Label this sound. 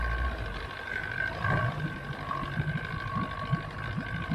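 boat motor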